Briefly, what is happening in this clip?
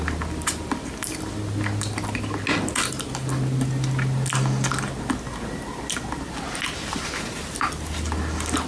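Close-miked chewing of a bite of strawberry cheesecake with a crumbly crust, with many short, sharp clicks throughout.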